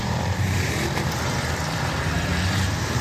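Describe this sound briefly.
Engines of several demolition derby cars running at once, with revs rising and falling.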